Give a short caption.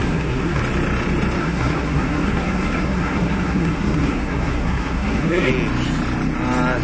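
A bus's diesel engine idling steadily, heard from inside the passenger cabin, with people's voices in the background.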